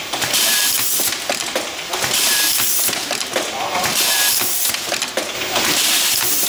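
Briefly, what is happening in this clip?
Mectec T50 tamp-and-blow label printer and applicator running.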